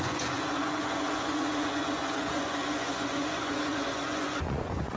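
Electric overhead chain hoist motor running steadily as it lowers an auto-rickshaw body onto its chassis. It cuts off abruptly near the end, leaving low rumbling and a few knocks.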